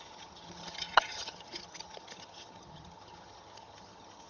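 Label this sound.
hand saw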